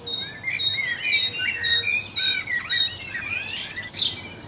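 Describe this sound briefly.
Juvenile European goldfinches chirping and twittering at a feeder.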